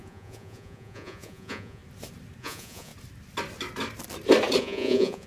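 Camping gear being lifted out of a truck bed and set down: a series of knocks and clatters of metal and wood, with a louder, briefly ringing clatter a little before the end.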